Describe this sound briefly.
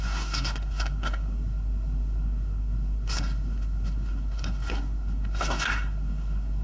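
A paper CD booklet and card inserts being leafed through and handled: soft paper rustles and a few light taps.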